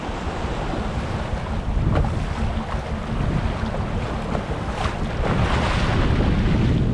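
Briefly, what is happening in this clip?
River rapids rushing and splashing around a canoe, with wind buffeting the microphone.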